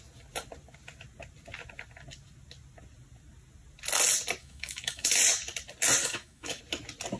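Plastic wrapping of a sports card grab bag being handled and pulled open. It starts with a few faint clicks, then comes in three short bursts of crinkling about halfway through.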